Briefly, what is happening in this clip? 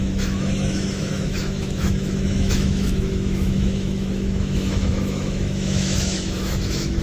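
Engine of a grass trimmer (brush cutter) running at a steady, high-pitched drone.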